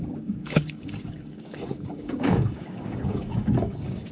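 Water lapping against the hull of a small fishing boat, with wind on the microphone and one sharp knock about a second in.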